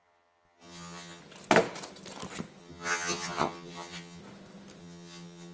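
Plastic clear file folders being handled and moved against one another, crinkling and rustling with a few sharp clicks, loudest about two seconds in and again around three seconds in.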